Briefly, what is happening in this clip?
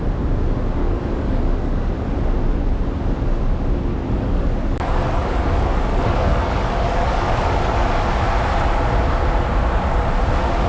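Steady low rumble of a ferry under way, heard from its deck with wind on the microphone.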